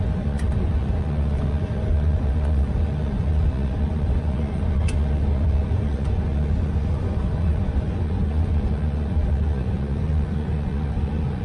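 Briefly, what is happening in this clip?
Airliner's engines and airframe heard inside the passenger cabin while taxiing.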